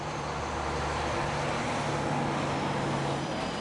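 A motor vehicle going past: a steady low engine hum with tyre hiss, louder than the talk around it, whose engine tone ends about three and a half seconds in.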